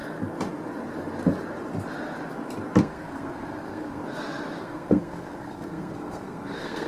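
Cat pouncing and batting on a wooden floor: a few soft thumps and scuffs from its paws and body, the loudest about two and a half seconds in.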